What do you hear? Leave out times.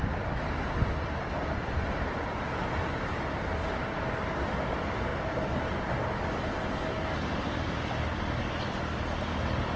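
The diesel engine of a 135 m inland motor cargo ship (1632 hp) running steadily as the ship passes, a low, even drone.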